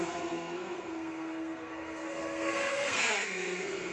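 Isle of Man TT racing motorcycles passing at full speed. A bike that has just gone by holds a steady, high engine note as it pulls away, then a second bike screams past about three seconds in, its pitch dropping sharply as it goes by.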